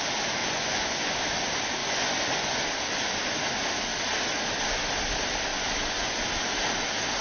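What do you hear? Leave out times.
Waterfall rushing: a steady, dense roar of falling water.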